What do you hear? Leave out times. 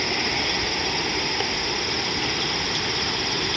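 Steady outdoor background noise: a constant high hiss over a low rumble.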